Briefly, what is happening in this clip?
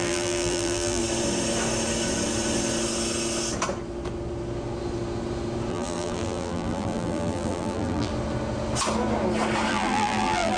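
Fishing boat's engine and deck machinery running with a steady two-pitch hum, over wind and sea wash on deck. A couple of sharp knocks come late on.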